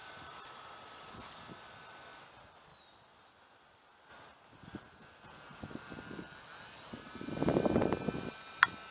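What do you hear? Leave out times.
Three electric brushless motors of a radio-controlled Junkers tri-motor model (E-flite 10-size) whining as the model taxis on its propellers.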